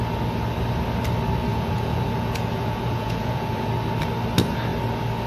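A steady low hum with a thin, high steady tone over it, and a few light clicks and taps as an opened Samsung Galaxy Note 10 Lite phone is handled on a silicone work mat; the sharpest tap comes about four and a half seconds in.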